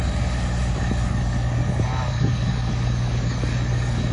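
Freight train creeping slowly on the move, with a steady low diesel locomotive rumble and a short squeal about two seconds in.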